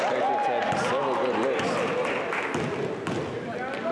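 A basketball is dribbled on a hard gym floor during play, a few sharp bounces, under voices calling out.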